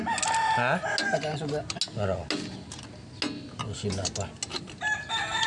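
Sharp metallic clicks and clinks of pliers working the springs and hardware of a drum brake shoe assembly. A pitched call with a rising and falling tone is heard twice, about a second in and near the end.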